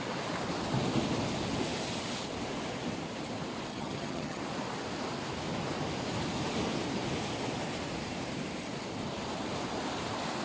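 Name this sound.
sea waves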